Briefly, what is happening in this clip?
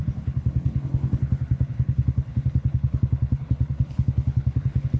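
Yamaha Sniper 155's single-cylinder four-stroke engine idling steadily through an MVR1 adjustable aftermarket muffler.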